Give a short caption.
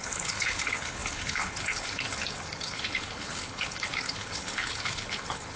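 Bread rolls deep-frying in hot ghee in a kadhai: a steady sizzle with many small crackles and pops.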